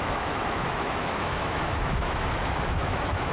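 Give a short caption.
Heavy rain falling steadily, an even hiss of rain on the surroundings.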